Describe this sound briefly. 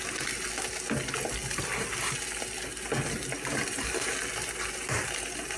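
Eggs frying in butter in a frying pan, a steady sizzle.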